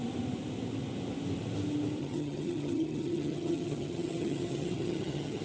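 JR 205 series electric commuter train pulling out, its traction motors giving one slow, rising whine over the steady rumble of the wheels on the rails.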